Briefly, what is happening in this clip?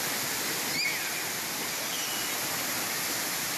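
Steady rush of a waterfall pouring into its pool, an even, unbroken hiss.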